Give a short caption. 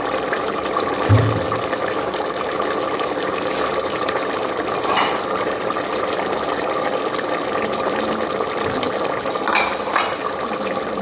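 Black chickpea curry bubbling at a boil in a steel cooking pot on the stove, a steady sound broken by a few sharp clicks.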